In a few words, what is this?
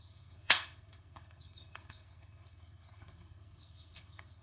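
plastic bottle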